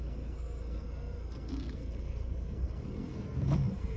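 Car engine and road rumble heard from inside the cabin while driving slowly, a steady low drone.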